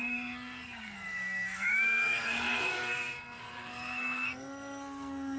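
Electric motor and propeller of a radio-controlled PA-18 Super Cub model plane in flight, a steady whine whose pitch drops about a second in and climbs back with the throttle about two seconds in, loudest there, then rises a little again near the end.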